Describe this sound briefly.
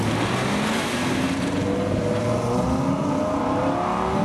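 Audi R8 supercar engine pulling away under full throttle.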